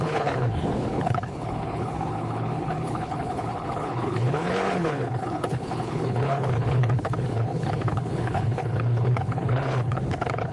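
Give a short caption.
Motorcycle engine pulling hard in low gear up a steep, rough off-road climb, its revs repeatedly dropping and rising as the rider works the throttle.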